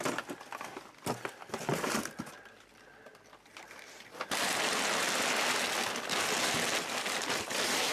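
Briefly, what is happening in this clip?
Rummaging through a dumpster of store waste: plastic bags and cellophane wrappers rustling and crinkling, with glass bottles and tin cans clinking and knocking.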